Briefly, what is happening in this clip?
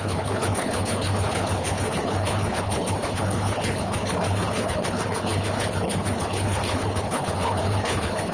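LG front-loading washing machine running its wash, the drum turning the laundry: a steady motor hum with a fast, even ticking over it.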